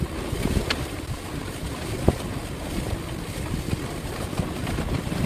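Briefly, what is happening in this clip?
Wind and water noise aboard a sailboat under way, with a few sharp clicks and knocks as a sheet is handled at a cockpit winch while the headsail is let out.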